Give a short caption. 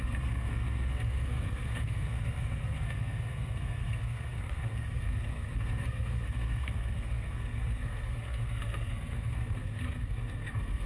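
1835 cc VW air-cooled flat-four engine of a sand rail running loud and steady at cruising speed, close to the on-board microphone.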